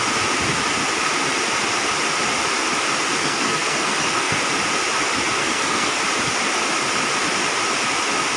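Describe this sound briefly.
Curtain waterfall and the rapids below it: a steady, unbroken rush of falling and running water.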